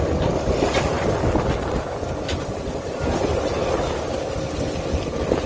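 Ferry's engines droning low and steady, heard from on deck, with wind buffeting the microphone.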